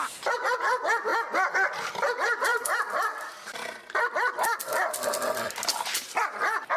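German shepherd barking aggressively, a rapid run of barks several a second, with a short lull about halfway through.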